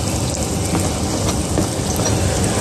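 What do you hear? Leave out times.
Fry bread dough sizzling faintly as it fries in hot shortening, with a few light clicks of metal tongs against the pan as the bread is checked and turned.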